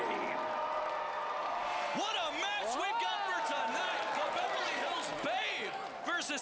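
A man's voice over an arena microphone, with one long drawn-out shout early on, over crowd noise in a large hall. A few sharp knocks come near the end.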